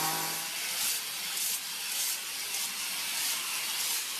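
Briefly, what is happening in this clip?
A chainsaw running while carving, its engine pitch rising and falling as the throttle is worked.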